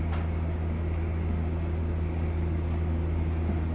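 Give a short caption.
Steady low hum of running machinery, even in level throughout.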